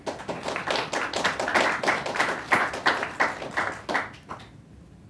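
A small audience applauding: a few dozen hands clapping, building up and then thinning out before stopping about four and a half seconds in.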